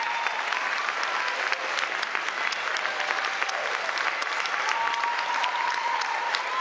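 A crowd clapping steadily, many hands at once, dense and even.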